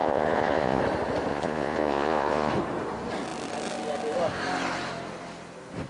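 Mojo 200 motorcycle's engine idling with an even low pulse that fades out about three seconds in, with faint voices in the background.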